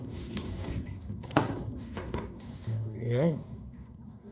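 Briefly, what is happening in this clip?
A knife cutting and scraping through blue polystyrene foam board, in scratchy strokes. Sharp knocks of tools being handled come between them.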